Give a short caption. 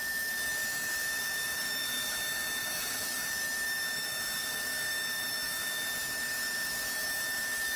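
General Electric F110 afterburning turbofan running steadily in an engine test cell: a strong, constant high-pitched whine over steady rushing air noise.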